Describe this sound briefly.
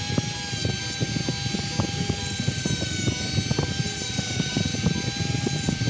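Steady motor drone with a held two-note whine and a low rumbling rush, with light clicks of small metal parts being handled over it.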